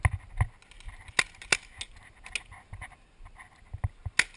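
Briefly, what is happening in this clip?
Paintball markers firing.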